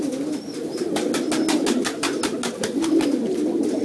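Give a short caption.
A flock of domestic pigeons cooing continuously, many low coos overlapping.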